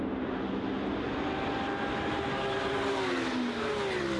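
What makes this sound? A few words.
race car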